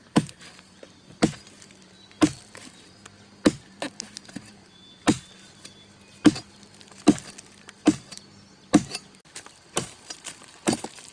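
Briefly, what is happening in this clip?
Repeated chopping strokes of a blade cutting palm tubers.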